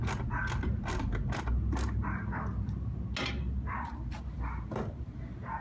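Ratcheting screwdriver clicking in quick runs, about four clicks a second with a soft rasp on each back-swing, as screws are driven into a water heater's cover. A single sharper knock comes a little past halfway, and after it the clicks thin out.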